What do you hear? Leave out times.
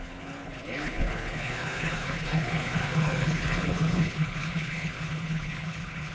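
Dirt bike engine running at low revs.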